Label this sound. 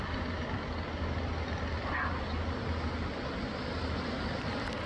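background rumble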